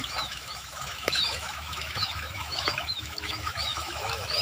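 Floodwater sloshing and trickling faintly around a person wading waist-deep through a flooded rice paddy.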